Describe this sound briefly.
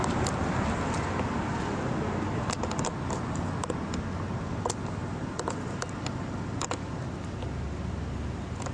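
A car driving past on the street.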